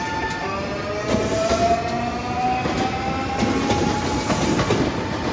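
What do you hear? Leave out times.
Nankai 8300 series electric train pulling out and accelerating.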